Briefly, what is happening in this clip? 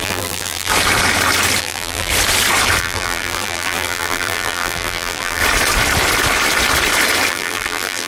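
Spring water pouring from a pipe and splashing onto rocks and into a container being filled, a steady splashing.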